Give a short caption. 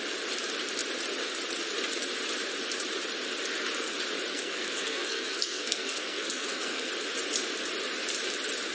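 A rain ambience track: steady rainfall with scattered small drop ticks, even in level throughout and with no low rumble.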